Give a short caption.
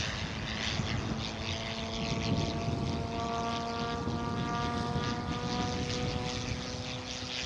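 Two-blade 24x8 propeller of an electric giant-scale P-51D Mustang RC model, driven by a brushless motor with no sound generator, giving a pitched prop tone over a rushing noise. The pitch drops as the plane sweeps past.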